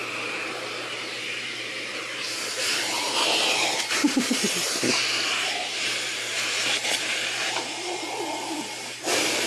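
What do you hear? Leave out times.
Vacuum cleaner running with a steady hiss of suction.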